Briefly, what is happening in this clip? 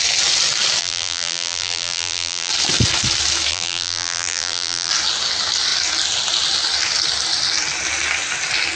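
Chopped onions and green chillies sizzling in hot oil in a kadai over a high gas flame, a steady crackling hiss as they are browned.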